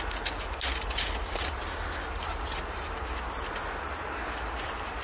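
Footsteps crunching and scraping in snow, with a few sharp clicks, the loudest about half a second in, over a low steady rumble.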